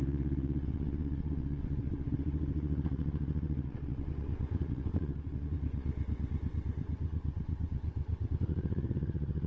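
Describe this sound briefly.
2013 Suzuki Boulevard M90's V-twin engine running as the motorcycle rides along.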